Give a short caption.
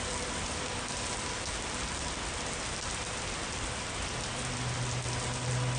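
Steady rain falling, a dense, even hiss of drops that holds throughout. A low rumble swells up briefly a few times beneath it.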